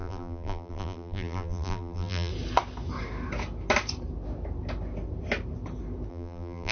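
Scattered light plastic clicks and knocks as a plug-in timer is pushed onto its 8-pin socket and set down on the table, with a few sharper clicks spread through, over steady low background noise.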